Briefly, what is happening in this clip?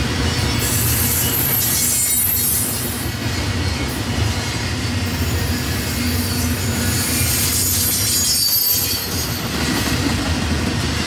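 Double-stack intermodal freight train's well cars rolling past with a steady low rumble, the wheels squealing at high pitch several times.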